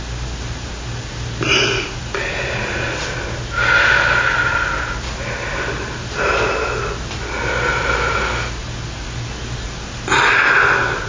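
A man breathing out forcefully in a series of about eight separate breaths, the loudest about ten seconds in, over a steady low hum.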